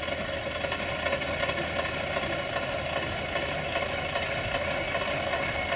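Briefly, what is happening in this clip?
Diesel engine of a UAM215-MB track maintenance draisine starting up.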